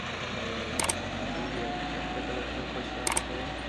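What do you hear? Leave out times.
Farm tractor's diesel engine running steadily under load as it pulls a tined cultivator through dry soil.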